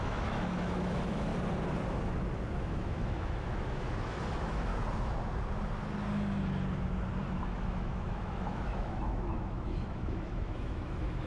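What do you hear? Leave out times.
City road traffic heard from a bicycle: car engines running and passing over a steady rumble of tyres and wind on the microphone, with several vehicles louder as they go by.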